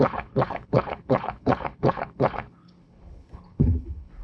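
Rapid gulping of beer: a quick, even run of about eight swallows, roughly three a second, that stops a little over halfway through. Near the end comes a single dull, low thump.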